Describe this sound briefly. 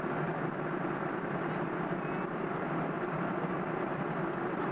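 Steady cabin noise of a jet airliner cruising at about 10 km altitude: an even, unbroken rush.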